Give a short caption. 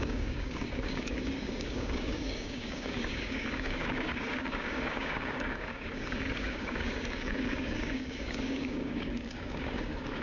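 A mountain bike rolling fast down a dirt trail strewn with loose rock: a steady rushing rumble from the tyres on the ground, with many small clicks and rattles from stones and the bike over bumps.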